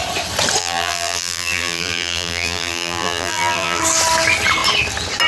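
Thin fish-curry broth boiling and bubbling in a metal pan as pieces of fried foli fish are slid in and stirred with a metal ladle, with one sharp knock near the end. The sound drops out for a moment just after the start.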